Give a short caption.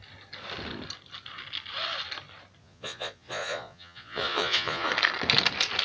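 A child's breathy hissing mouth noises in short broken bursts, imitating a train's doors closing and the train pulling out.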